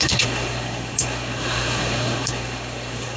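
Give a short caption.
Typing on a computer keyboard.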